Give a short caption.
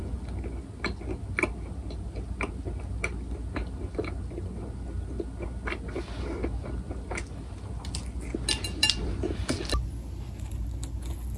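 Hands tearing and breaking apart a crusty scone and bread over a ceramic plate: the crust crackles and crunches in many small clicks. A steady low room hum runs underneath.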